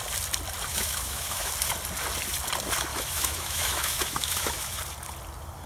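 A horse wading through shallow standing water, its hooves and legs splashing and sloshing in a string of irregular splashes.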